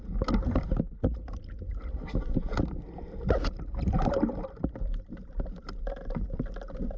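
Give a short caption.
Water sloshing and gurgling, muffled as heard underwater through an action camera's housing while a spearfisher swims, with many irregular clicks and knocks.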